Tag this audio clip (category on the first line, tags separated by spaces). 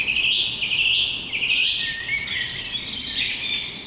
Soundscapes > Nature
Dendrophone natural-soundscape artistic-intervention field-recording weather-data phenological-recording raspberry-pi nature modified-soundscape soundscape alice-holt-forest data-to-sound sound-installation